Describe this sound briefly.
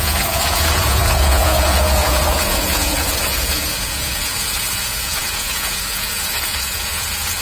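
Onion, chilli and tomato masala frying in oil in a pan with a steady sizzle, salt, turmeric and chicken masala just added.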